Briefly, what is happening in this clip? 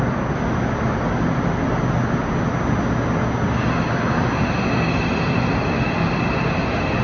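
New Woojin-built Seoul Line 8 electric subway train standing at the platform with a steady equipment hum.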